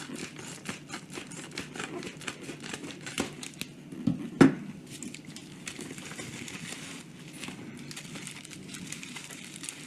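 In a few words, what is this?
bubble wrap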